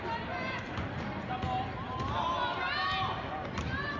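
Basketball game sounds on a hardwood gym court: a few sharp thumps of the ball bouncing, with spectators' voices and a raised shout about two to three seconds in.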